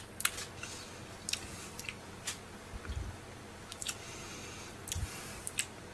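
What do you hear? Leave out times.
Scattered light clicks and taps, about a dozen at uneven intervals, with two or three soft low thumps: a small e-liquid dropper bottle and vaping gear being handled.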